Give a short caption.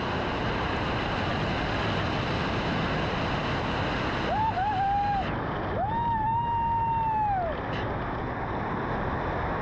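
Steady rushing of a waterfall.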